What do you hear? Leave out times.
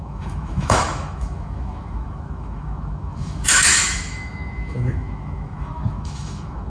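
Steel fencing blades striking together during a blade-preparation drill.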